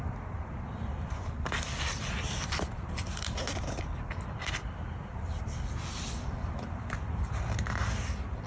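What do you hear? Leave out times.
Pages of a printed book being turned and handled.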